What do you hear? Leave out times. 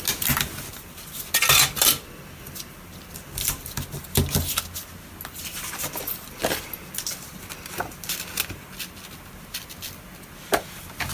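Paper-crafting handling sounds: clear sticky tape pulled from a handheld dispenser and torn off in short rasps, with card stock being handled and scattered light clicks and taps on the desk.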